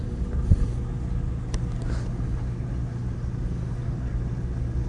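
Saltwater aquarium sump equipment running: a steady low hum from the protein skimmer and pumps, with one sharp click a little under two seconds in.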